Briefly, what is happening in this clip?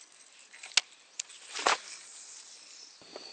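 Handling noises from spin-fishing tackle.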